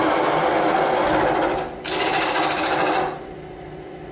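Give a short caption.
Wood lathe spinning an off-centre scoop blank while a gouge takes roughing cuts on it, interrupted cuts as the off-balance wood comes round against the tool.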